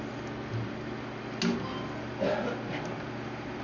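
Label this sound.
power switch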